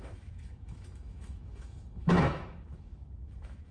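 A single loud thump about two seconds in, dying away within half a second, against faint handling noise.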